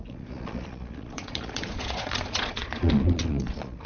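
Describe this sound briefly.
Paper fast-food packaging crinkling and rustling as food is handled.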